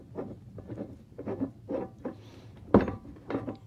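Large nut of a bearing press kit spun by hand down its greased threaded rod to take up the tension on a wheel bearing: a run of small metallic scrapes and clicks, two or three a second, with one sharper click about three seconds in.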